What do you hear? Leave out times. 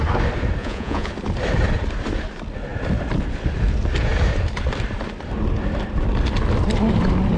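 Mountain bike riding fast over rough, leaf-covered forest trail: a steady heavy rumble of tyres on the ground and wind on the camera microphone, with many small rattles and knocks from the bike bouncing over the terrain.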